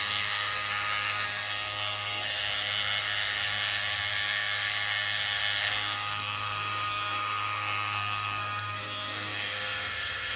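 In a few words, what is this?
hair clipper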